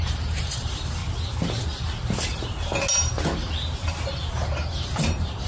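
A few light metal clinks and knocks of tools and metal parts being handled, with one sharper, briefly ringing clink about three seconds in.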